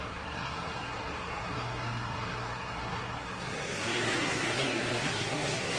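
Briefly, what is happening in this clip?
Vehicle engine running with a low, steady hum at an emissions testing station.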